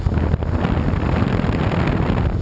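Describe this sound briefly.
Quadcopter's electric motors and propellers humming, heard from its on-board camera, the pitch stepping up and down as the throttle changes, with wind rushing over the microphone.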